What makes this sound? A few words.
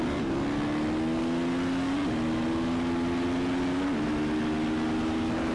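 motorcycle engine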